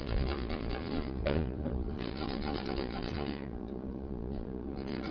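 A marker colouring in on paper: faint, quick back-and-forth strokes of the tip rubbing across the sheet.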